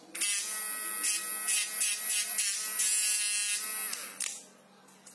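Mini rotary grinder's small electric motor switched on and running at speed with a high, steady whine for about three and a half seconds, then switched off and winding down with a falling pitch.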